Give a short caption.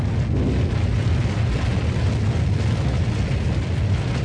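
Sound-designed nuclear blast.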